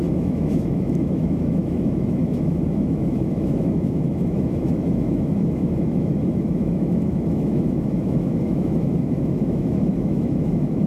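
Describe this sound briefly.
Steady low rumble of a jet airliner's engines and airflow, heard inside the passenger cabin in level flight.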